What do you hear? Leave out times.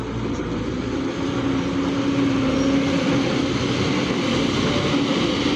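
New Holland combine harvester running in a rice field: a steady engine and threshing drone.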